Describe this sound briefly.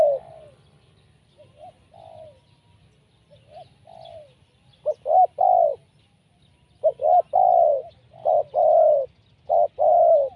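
Spotted dove cooing over and over in short rolling phrases of a few notes each.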